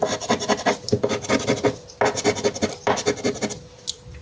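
Scratch-off lottery ticket being scratched with a small green disc, in several short bursts of rapid strokes that stop near the end.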